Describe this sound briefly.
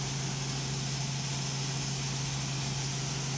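Robinson R44 helicopter in flight, heard from inside the cabin: a steady drone of the piston engine and rotor.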